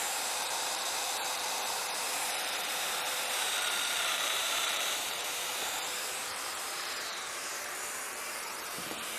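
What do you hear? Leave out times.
Festool Domino DF 500 jointer routing dowel mortises into a panel edge, together with the dust extractor that draws through its hose. The motor's high whine comes and goes several times between cuts.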